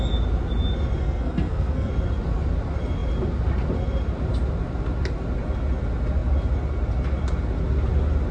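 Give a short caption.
Hong Kong double-decker tram with VVVF drive running along street track, heard aboard.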